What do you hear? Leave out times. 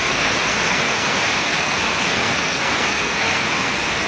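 Steady rain, an even hiss with no letup.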